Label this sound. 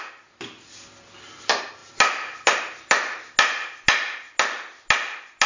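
hammer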